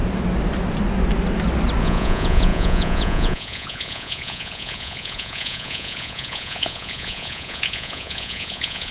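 Water of a small woodland stream trickling over rocks, with scattered bird chirps. Before it, about three seconds in, a low rumbling background with a quick run of descending chirps; near the end it cuts to forest sound with a fast rhythmic pulsing call and bird calls.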